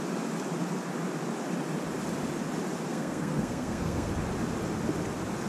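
River water rushing steadily, with a low rumble swelling about halfway through.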